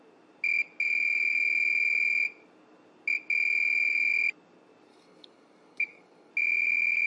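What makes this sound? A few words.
multimeter beeper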